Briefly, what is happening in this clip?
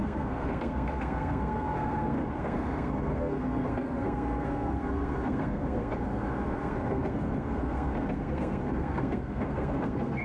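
Running sound of the JR 205 series 600 subseries electric motor car MoHa 204-602, whose traction motors have external cooling fans: a steady rumble of wheels and running gear on the track.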